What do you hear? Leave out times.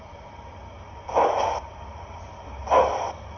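Steam exhaust chuffs of a GWR 45XX Prairie tank engine, played by a Zimo MX644C sound decoder through the model's factory-fitted speaker as the O gauge locomotive pulls away from a stand.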